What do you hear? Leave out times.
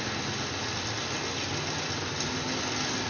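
Steady background hiss with a faint low engine-like hum.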